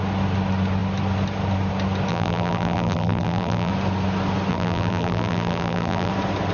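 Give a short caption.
Kubota rice combine harvester running steadily under load, a deep, even engine hum with a constant mechanical din over it.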